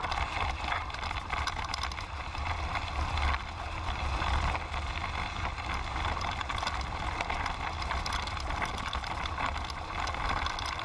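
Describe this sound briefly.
Kellys Splash mountain bike rolling fast down a dirt forest trail: wind buffeting the body-mounted camera's microphone as a steady deep rumble, with tyre noise on the dirt.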